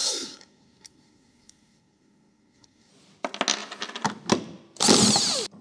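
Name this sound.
power drill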